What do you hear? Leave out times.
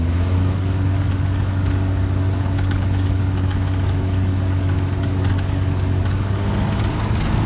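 Light aircraft's piston engine and propeller running at taxi power, heard from inside the cockpit.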